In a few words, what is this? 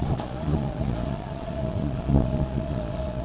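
vehicle motor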